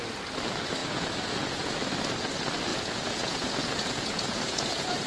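Steady rain falling, with drops pattering on an umbrella overhead.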